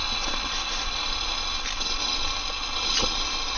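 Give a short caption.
A lighter being worked at the burner of a liquid-fuel backpacking stove: a few faint clicks and scrapes over a steady faint hiss.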